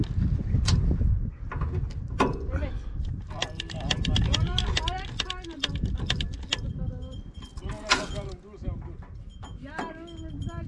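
Many sharp metallic clinks and knocks over a low rumble, with muffled voices now and then.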